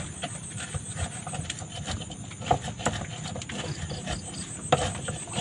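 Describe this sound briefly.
Scattered knocks and clicks of hands and a knife working a small chicken on a cutting board.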